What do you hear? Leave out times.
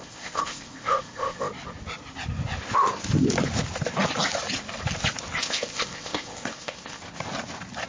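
A West Highland white terrier panting and scuffling as it plays with a basketball.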